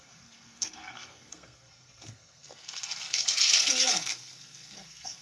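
Dried fryum chips dropped into hot oil in a pan. A few light clicks and rattles come first, then loud sizzling about three seconds in as a handful hits the oil, dying down to a steady frying hiss a second or so later.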